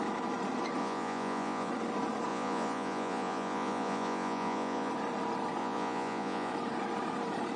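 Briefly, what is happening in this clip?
Swaraj 855 tractor's turbocharged three-cylinder diesel engine running steadily under load while pulling a disc harrow, with a constant hum that holds the same pitch throughout.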